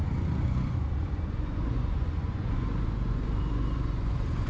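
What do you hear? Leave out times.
Motorcycle engine running as the bike rides along a town street, a steady loud rumble mixed with road and wind noise.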